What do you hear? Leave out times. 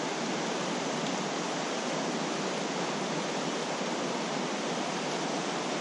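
Fast-flowing river current rushing and burbling steadily over a rocky bed, heard close up from mid-stream.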